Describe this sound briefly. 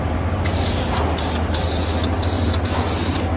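Aerosol can of primer hissing as it sprays, over the steady low hum of a squirrel-cage fan running.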